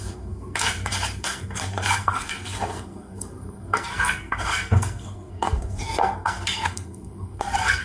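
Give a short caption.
A spoon clinking and scraping against cookware in short bursts of clatter as a tempering with curry leaves is spooned over dal.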